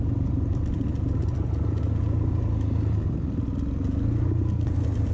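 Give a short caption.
Motorcycle engine running steadily while riding.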